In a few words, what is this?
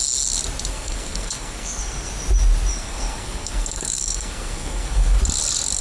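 fishing reel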